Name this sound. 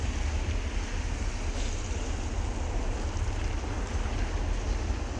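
traffic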